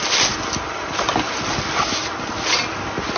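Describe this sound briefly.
Plastic wrapping crinkling and a cardboard box being handled as it is unpacked.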